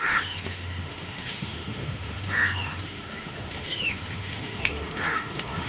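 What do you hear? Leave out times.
Birds calling.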